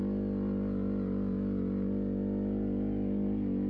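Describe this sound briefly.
ATV engine running at steady high revs.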